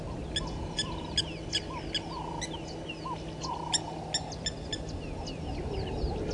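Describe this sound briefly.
Several wild birds calling over one another: many short high chirps and trills, with a run of repeated lower call notes.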